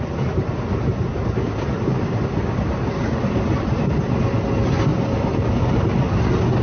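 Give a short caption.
Passenger train running at speed, its wheels rumbling and clacking on the rails, heard from an open coach door.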